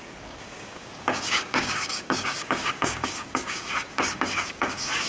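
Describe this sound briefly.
Chalk writing a word on a chalkboard.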